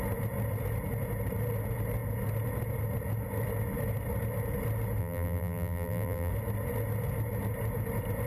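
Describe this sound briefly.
Steady, loud rumble of a bicycle riding on wet pavement, picked up by a handlebar-mounted GoPro Hero 2: wind and road vibration through the mount.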